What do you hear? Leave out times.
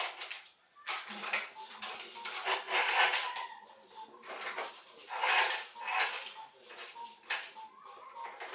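Steel chain rattling and clinking in repeated bursts as it is pulled and handled against the floor and the dropped engine.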